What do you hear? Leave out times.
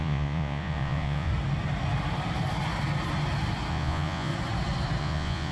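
Airbus A320's twin jet engines running as the airliner rolls along the runway: a deep rumble with a hiss on top.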